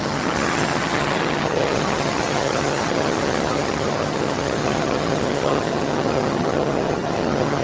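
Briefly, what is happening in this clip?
Sea surf breaking and washing up a pebble and sand beach in a rocky cove: a steady rush of waves.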